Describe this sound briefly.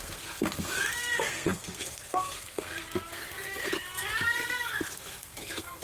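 Fennel seeds roasting in butter in an aluminium pan, stirred with a wooden spatula: a light sizzle with scrapes and taps of the spatula on the metal. An animal calls several times over it.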